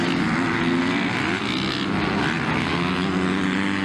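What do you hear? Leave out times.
Motocross bike engines revving hard and dropping off again and again as the riders accelerate out of corners, take jumps and brake.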